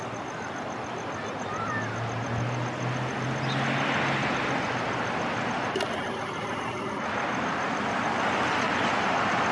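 Road traffic passing near a railway crossing: a steady hiss that grows louder about four seconds in, with a low engine hum early on and a single sharp click about six seconds in.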